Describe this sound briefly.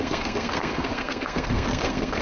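Mountain bike ridden over rocky, rooty singletrack: tyres crunching over dirt and dry leaves.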